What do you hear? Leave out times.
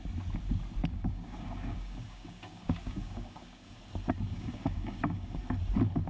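Fast water of a rapid rushing around a canoe as it is poled upstream, with low rumbling wind buffeting on the microphone and frequent short knocks.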